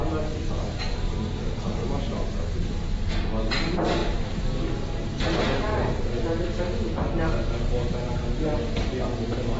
Markcafe, Templin, Deutschland - cafe ambience
Templin, Marktcafe ambience before christmas
(Sony PCM D50, OKM2)
Templin, Germany, November 2016